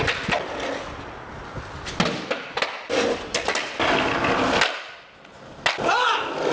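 Skateboard wheels rolling on concrete, broken by a string of sharp clacks as the board pops and hits the ground and ledge during failed trick attempts. A lull comes about four and a half seconds in, then one loud clack.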